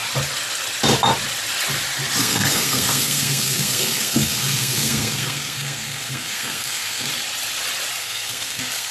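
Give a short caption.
Chicken wings sizzling in a frying pan of tomato sauce while a spatula stirs and turns them.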